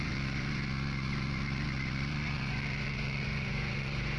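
An engine running steadily at a constant speed, a low even hum that does not change.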